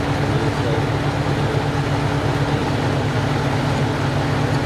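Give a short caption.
An engine running steadily at idle, a constant low drone.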